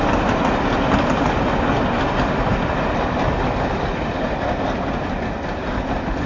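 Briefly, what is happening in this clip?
Diesel locomotives hauling passenger coaches past, engines running under a steady rumble with clicking of wheels over rail joints.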